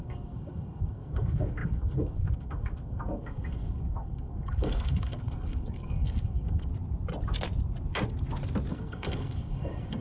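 Water splashing and dripping as a large catfish is lifted by hand out of the river about five seconds in, then sharp knocks against the small jon boat as the fish is brought aboard, over a steady low rumble.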